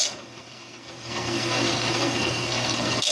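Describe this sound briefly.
Stainless steel buckle ground against an abrasive disc spinning in a drill press: a loud, gritty grinding with a thin steady whine.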